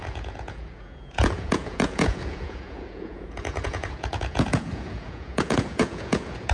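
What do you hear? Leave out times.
Fireworks display: aerial shells bursting overhead, loud sharp bangs coming in irregular clusters, several in quick succession at times, with short gaps between volleys.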